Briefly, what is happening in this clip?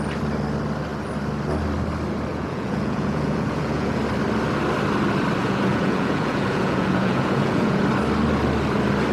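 Truck engine running steadily under way, with road noise.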